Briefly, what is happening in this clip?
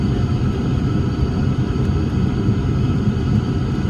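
Cessna 340's twin piston engines and propellers running steadily at low taxi power, heard inside the cockpit as a constant drone with a low rumble.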